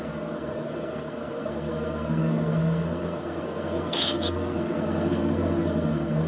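A steady low hum that swells and eases, with a short scrape about four seconds in as a screwdriver is handled on the bench.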